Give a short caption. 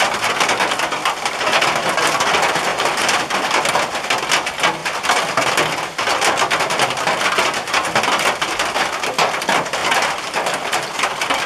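Rain falling steadily on a tin roof: a dense, even patter of drops.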